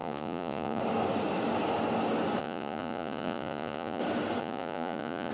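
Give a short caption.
Electric commuter train running past on the tracks below.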